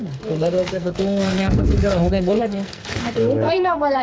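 Plastic garment packaging crinkling in short bursts as a folded pair of trousers is taken out and handled, under voices talking.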